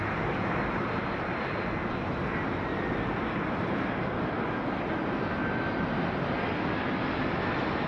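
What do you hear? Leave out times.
Jet airliner engines.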